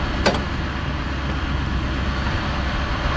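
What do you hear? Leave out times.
An engine running steadily, with a few sharp knocks or clacks over it.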